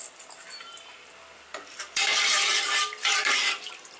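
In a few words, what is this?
ladle stirring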